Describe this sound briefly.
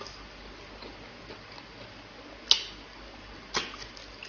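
Close-miked eating by hand: irregular wet smacks, clicks and chewing of a person eating fufu and egusi soup, fingers scooping the thick soup from the bowl and mouth working on each bite.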